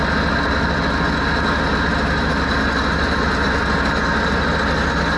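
Falconi radial drill's powered arm elevation running steadily as the arm is lowered on the column, a steady machine hum with a few fixed whining tones that comes in at the very start.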